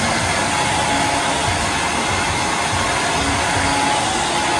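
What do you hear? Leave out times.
Hair dryer blowing steadily, an even rushing noise with a faint motor hum under it.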